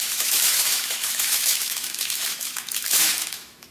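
Small plastic bags of square diamond-painting drills crinkling as they are handled and set down on the canvas, with one louder sharp click about three seconds in.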